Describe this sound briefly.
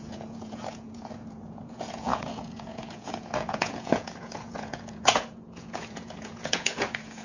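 Clear plastic wrap crinkling and rustling as it is handled, with a small cardboard box being moved and its flaps opened: irregular crackles and clicks.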